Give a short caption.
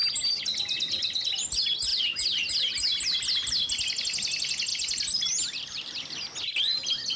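Several domestic canaries singing at once, their songs overlapping in a dense, continuous stream of rapid trills and chirps.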